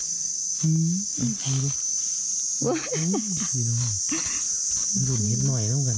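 A steady, high-pitched drone of insects runs throughout. A person's voice is heard in a few short phrases, and a small digging blade scrapes and clicks in loose soil.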